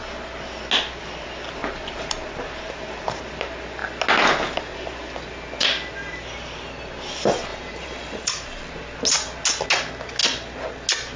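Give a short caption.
A small child's lips smacking and popping as she works in freshly applied lipstick.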